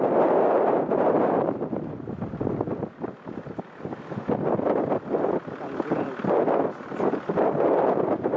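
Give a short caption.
Strong gusty wind buffeting the microphone, blowing snow across the ground.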